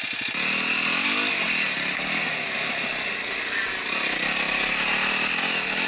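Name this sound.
motorcycle engine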